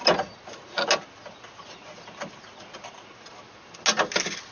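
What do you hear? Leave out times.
A door handle assembly being pried with a screwdriver and worked loose from a pickup's door: a handful of separate plastic-and-metal clicks and knocks.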